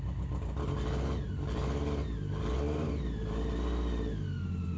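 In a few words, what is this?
motorcycle engine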